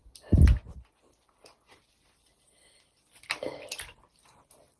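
A hand squeezing a crumbling bath bomb and swishing it through a sink full of water: a loud low thump about half a second in, then a burst of wet sloshing and splashing around three and a half seconds.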